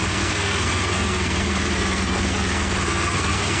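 A 2016 BMW R1200GS Adventure's liquid-cooled boxer twin idling steadily.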